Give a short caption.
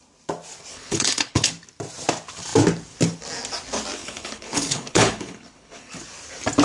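Hands handling packaging on a kitchen counter: irregular knocks of boxes and a plastic tub being moved and set down, mixed with crinkling plastic.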